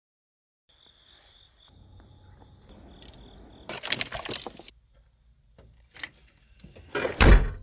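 Fishing gear being packed into a car trunk: a fabric bag and fly reel rustling and clicking, then the trunk lid shut with a loud thump near the end. Insects trill steadily behind it over a low rumble.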